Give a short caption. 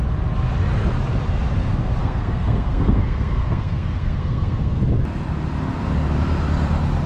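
Steady outdoor rumble of road traffic, heaviest in the low end.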